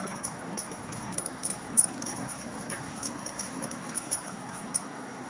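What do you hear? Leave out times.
Light metallic jingling and clicking in quick, irregular flurries over a faint low background hum.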